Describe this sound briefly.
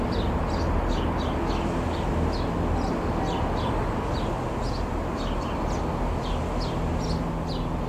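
The single piston engine of a Robin R3000/140 light aeroplane drones steadily overhead, under a low rumble of wind on the microphone.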